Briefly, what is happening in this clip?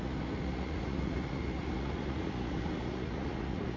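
Hero Xpulse 200 4V motorcycle's single-cylinder engine running steadily while riding.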